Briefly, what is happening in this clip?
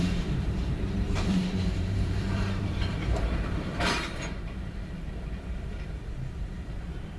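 Freight train cars rolling past on the rails: a steady rumble of wheels on track, broken by a few sharp clanks spread through.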